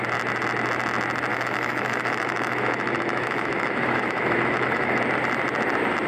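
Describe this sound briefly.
Steady running noise inside the Setsugekka, an ET122-based diesel railcar, passing through a tunnel. The wheels run on the rail and the diesel engine drones, with a steady high ring over the rumble.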